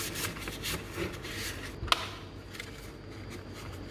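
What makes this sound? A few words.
scrubbing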